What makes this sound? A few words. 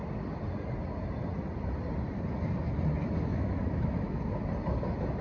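freight train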